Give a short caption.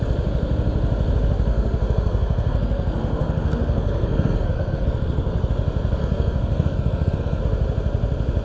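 Honda 125cc motorcycle engine running while the bike is ridden through traffic.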